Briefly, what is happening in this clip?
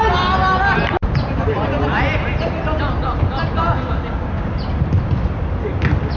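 Outdoor football match: players' voices calling and shouting across the pitch over a steady low background, with a few short knocks of the ball being kicked.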